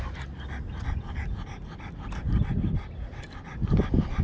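French bulldog panting in quick, even breaths, over a low rumble of wind on the microphone.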